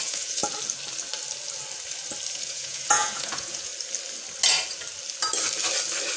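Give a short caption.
Sliced onions sizzling in hot oil in a pressure-cooker pot as they fry toward brown. A steel ladle stirs them, knocking and scraping against the pot a few times.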